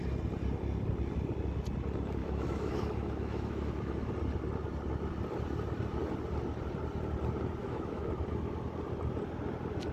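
Steady engine hum and road noise from a moving vehicle, heard from on board.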